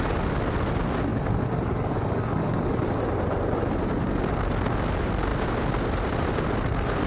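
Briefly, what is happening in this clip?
Heavy, steady wind noise on the microphone of a camera riding on a moving motorcycle, with the motorcycle's engine running underneath at a constant pace.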